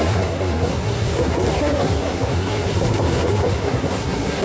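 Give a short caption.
Fully loaded coal hopper wagons of a long freight train rolling past, their wheels clacking over the rail joints in a steady, repeating clickety-clack with a low rumble underneath.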